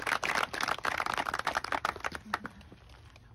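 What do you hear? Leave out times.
Small seated audience applauding.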